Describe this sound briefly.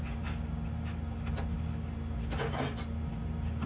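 Metal utensils clicking and scraping against a stainless steel baking pan and plate, a few sharp clicks.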